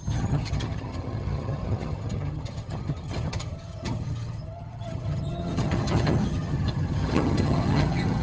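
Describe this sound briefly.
Garbage truck working at the curb: its diesel engine runs and revs up and down under load, with a whine that rises and falls.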